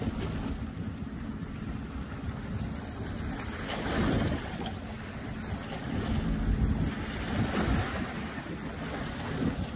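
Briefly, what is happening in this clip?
Wind buffeting the microphone over choppy river water washing and lapping, in uneven gusty swells.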